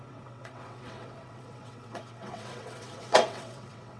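Light handling sounds with faint knocks and rustles at a metal locker, and one sharp clack a little past three seconds in.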